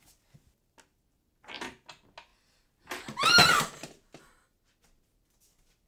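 A woman's short, high-pitched scream about three seconds in, its pitch rising and then falling. A briefer noisy sound comes about one and a half seconds in.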